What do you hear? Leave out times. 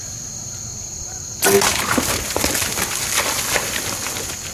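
Bow shot at a sika deer.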